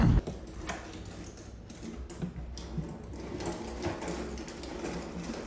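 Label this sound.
cat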